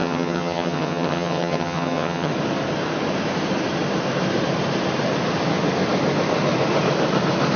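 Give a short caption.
Empty autorack car carriers of a freight train rolling past with a steady rumble of wheels on rail.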